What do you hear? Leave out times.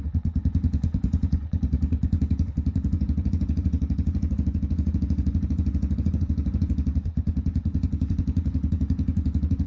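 Yamaha Kodiak ATV single-cylinder four-stroke engine idling through a homemade exhaust: the stock muffler has had its baffles removed and is packed with insulation around a drilled perforated pipe.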